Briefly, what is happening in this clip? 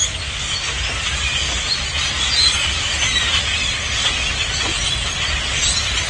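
A large flock of blackbirds calling together: a dense chatter of countless overlapping chirps and squeaks that grows steadily louder as the flock comes closer.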